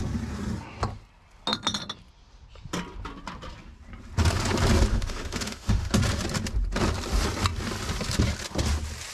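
Rubbish being rummaged in a plastic wheelie bin: paper bags, plastic and a cardboard box rustling and crinkling, with sharp knocks and clatter. It goes quieter for a few seconds, then louder, steady handling comes back at about four and a half seconds in.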